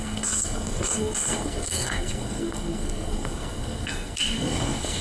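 Close-up mukbang eating sounds: wet chewing and lip smacking, with scattered short smacks and one sharp click near the end.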